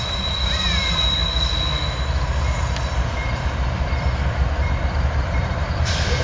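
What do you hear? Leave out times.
CSX freight diesel locomotives running close by with a steady low rumble, while a loaded autorack train slows to a stop with high wheel and brake squeal.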